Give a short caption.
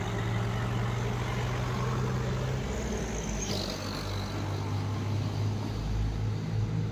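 Heavy 80 hp Hindustan tractor diesel engines running steadily on the road while hauling sugarcane trailers, the engine note growing louder as they draw near. A short high-pitched squeal comes late on.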